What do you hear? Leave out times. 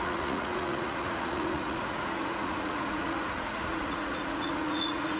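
Electric locomotive moving slowly.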